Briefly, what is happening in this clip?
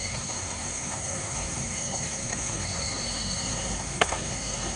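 Rural outdoor ambience: a steady high insect drone under a soft hiss.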